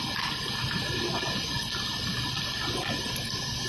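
Steady rushing hiss of molten metal pouring from a bottom pouring ladle's nozzle into a mould, with a couple of sharp ticks.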